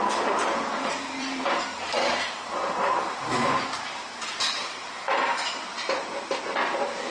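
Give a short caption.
Painted steel top beam of a two-post car lift clanking and knocking against the tops of the steel columns as it is lifted and worked into place, in irregular metal clanks and scrapes, a few of them sharp and loud.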